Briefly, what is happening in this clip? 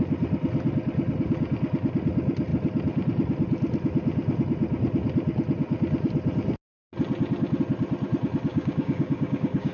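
Outrigger fishing boat's small engine running steadily with a fast, even putter.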